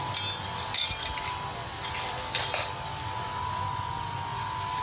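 Metal hand tools and small engine parts clinking as they are handled, four sharp clinks in the first three seconds, over a steady high hum in the background.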